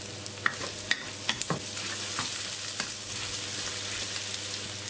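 Green chili peppers and scrambled egg sizzling in a hot wok as a wooden spatula stir-fries them, with a steady hiss of frying. Several sharp clicks of the spatula against the wok come in the first two seconds, and one more about three seconds in.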